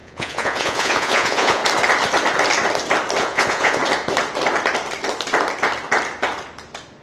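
Small audience applauding: many separate claps start about half a second in, hold for several seconds, then thin out and stop near the end.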